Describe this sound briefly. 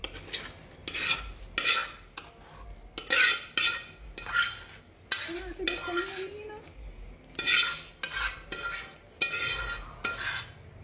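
Metal spoon scraping and knocking against the inside of a metal pot while scooping cooked macaroni out of it, in a long run of separate scrapes.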